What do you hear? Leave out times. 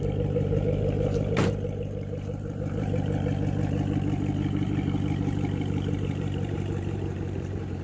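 Chevrolet Camaro ZL1's supercharged 6.2-litre V8 idling with a steady, deep exhaust rumble.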